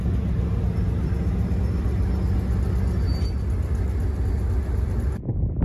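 A Class 56 diesel locomotive's Ruston-Paxman V16 engine running loud and steady as the locomotive moves past. It cuts off suddenly about five seconds in, leaving wind buffeting the microphone.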